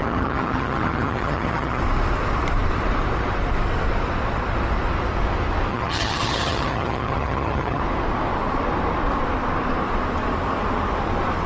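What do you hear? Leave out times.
City road traffic.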